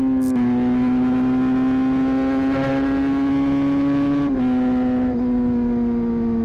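Motorcycle engine heard from on board, held at a steady high pitch while riding. Its pitch steps down slightly twice, and there is a quick rev blip near the end.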